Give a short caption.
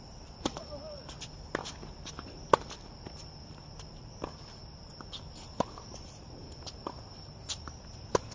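Tennis rally on a hard court: a serve.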